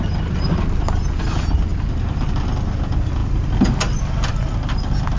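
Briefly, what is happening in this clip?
Jeep Cherokee on the move over rough ground.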